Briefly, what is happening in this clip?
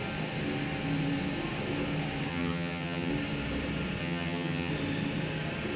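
Electric micromotor handpiece driving an FUE extraction punch, running with a steady whir and hiss and a faint high tone, without letting up.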